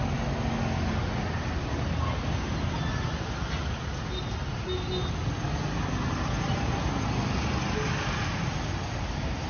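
Steady roadside traffic noise from passing vehicles, with faint voices in the background.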